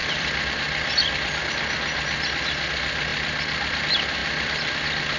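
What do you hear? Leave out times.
Level-crossing warning bells ringing continuously while the barriers are closed, a steady unbroken ringing tone. Short bird chirps come in here and there over it.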